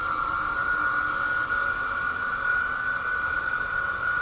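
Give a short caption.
A sustained high-pitched tone that slowly rises in pitch, a tense sound-design drone with no speech over it.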